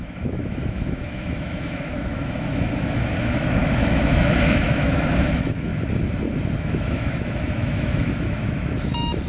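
Canadian Pacific diesel locomotive approaching with its engine running, together with the low rumble of the train of autorack cars on the rails; the sound swells in the middle. A brief high ring about eight and a half seconds in.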